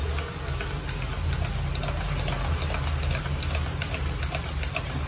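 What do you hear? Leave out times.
Small wire whisk stirring thin maida batter in a steel pot.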